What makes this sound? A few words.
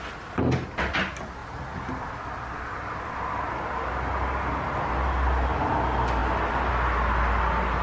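glue can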